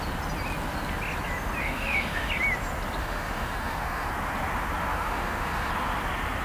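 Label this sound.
bird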